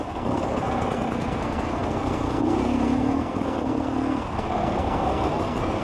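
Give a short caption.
Off-road dirt bike engine under way, its note rising and falling with the throttle.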